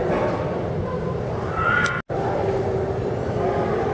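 Room noise of a museum hall with faint background voices. It is broken by a brief total dropout about two seconds in, at an edit cut.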